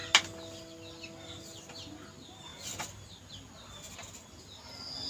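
Wood carving with a knife on a wooden golok sheath blank, with a sharp wooden knock about a third of a second in and a softer one around three seconds. Faint small-bird chirping sounds throughout, and a steady high insect buzz comes in near the end.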